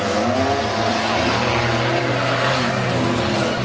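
Engines of several modified race cars running together on a dirt track. Their pitches rise and fall over one another as they rev and ease off.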